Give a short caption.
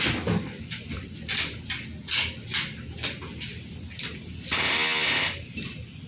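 German Shepherd's claws clicking and tapping on a hardwood floor as it walks and searches about, in irregular bursts.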